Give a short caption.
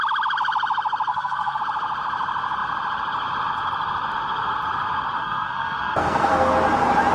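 Emergency-vehicle siren in a fast warbling yelp.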